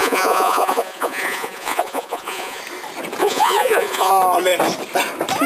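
Canoe paddle splashing water, with a person laughing loudly at the start and high, rising shrieks of laughter about three and a half seconds in and again near the end.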